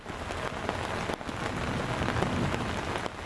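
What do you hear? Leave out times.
Heavy rain falling steadily: a dense, even hiss with many individual drops ticking close by.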